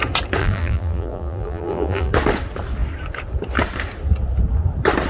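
Clicks and knocks of a CZ Scorpion Evo 3 carbine being bounced on its sling, its folded stock rattling loose, with the sharpest click about two seconds in. A steady low wind rumble on the microphone underneath.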